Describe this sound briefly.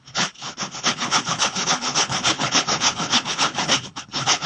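Steel chisel scraping and chipping at the edge of a wooden board in quick, short strokes: runs of rapid sharp clicks coming in several bursts with short pauses between.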